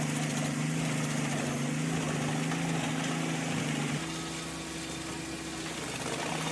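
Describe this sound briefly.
Large wood chippers' engines working.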